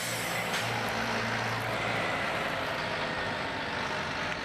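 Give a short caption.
Diesel city buses running and pulling away.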